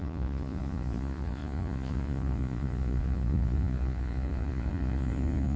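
Fire engine's diesel engine rumbling as the truck approaches, slowly growing louder.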